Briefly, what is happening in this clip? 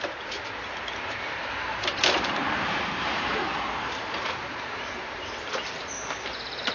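Rustling and handling noise of wiring and cables being pulled and moved around the back of an outboard motor.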